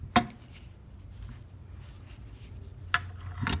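Small steel action parts clicking against the brass frame of an 1866-pattern lever-action rifle as they are handled and fitted: one click about a third of a second in, then a sharp click a little after three seconds and a few quick ones just before the end.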